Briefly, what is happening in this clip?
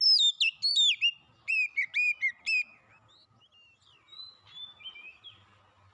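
Oriental magpie-robin singing.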